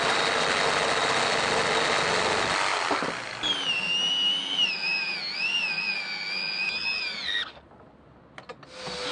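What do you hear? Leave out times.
Makita reciprocating saw cutting through a steel central-heating pipe.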